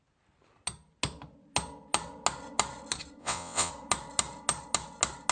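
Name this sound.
hammer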